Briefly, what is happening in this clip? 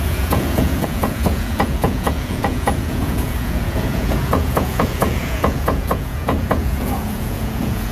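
Cleaver chopping roast meat on a chopping board.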